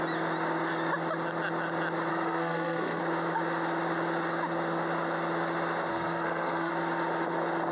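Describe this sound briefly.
Motorboat engine running at a steady towing speed, an even drone over the rushing water of its wake.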